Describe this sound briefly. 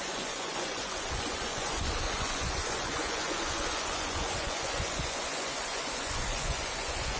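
Small mountain waterfall and stream rushing over rocks: a steady, even rush of water, with irregular low rumbles underneath.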